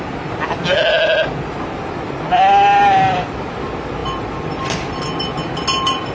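A goat bleating twice: a short, quavering bleat about a second in, then a longer bleat that rises and falls in pitch around three seconds in.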